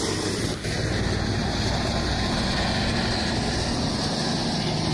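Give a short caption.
Heavy container trucks' diesel engines and tyres passing by on a highway, a low drone that swells and fades as each truck goes past.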